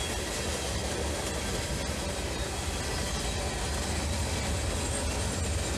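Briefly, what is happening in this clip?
Freight train's covered hopper cars rolling past: a steady, loud rumble of steel wheels on rail with clickety-clack over the joints, and faint high wheel squeals now and then.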